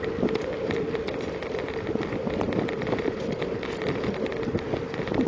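Bicycle riding along a road, heard from a camera on the bike: steady tyre and wind noise, with frequent small rattles and knocks and one sharper knock about halfway through.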